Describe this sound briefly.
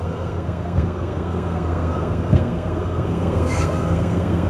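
Caterpillar hydraulic excavator's diesel engine running under load, a steady drone that grows louder as the boom and thumb work, with a few knocks and scrapes as a large rock is set down in the pond shallows.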